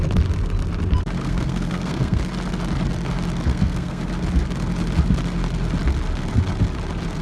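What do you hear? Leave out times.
Car engine and road noise heard from inside the cabin while driving slowly up a rough dirt forest track: a steady low hum.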